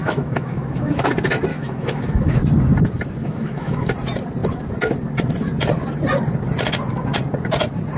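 Irregular metallic clicks and clinks of hand tools and parts at a motorcycle's rear axle and chain adjuster as the rear wheel is being refitted, over a low steady hum.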